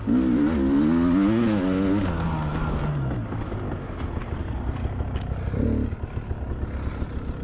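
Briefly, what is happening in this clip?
Off-road motorcycle engine working over rocks, its revs swinging up and down in quick throttle blips in several stretches.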